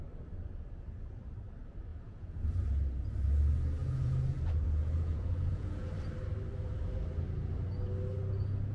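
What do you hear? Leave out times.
Road traffic on a town street.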